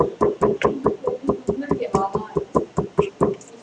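A stylus tapping on a tablet screen during handwriting: a quick run of sharp taps, about five or six a second, stopping shortly before the end.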